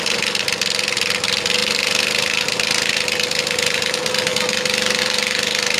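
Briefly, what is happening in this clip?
A garden tractor's small engine running hard under load as it drags a weight-transfer pulling sled, with a rapid, steady firing beat.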